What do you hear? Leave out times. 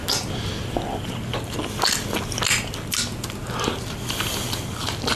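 Close-miked chewing and biting of a burger filled with fried chicken momos: a dozen or so crisp crunches at irregular intervals from the fried momo casing.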